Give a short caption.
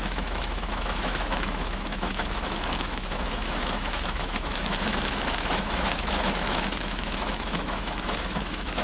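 Steady rain falling on a stopped car's windshield and roof, heard from inside the cabin: an even hiss made of many small drop hits.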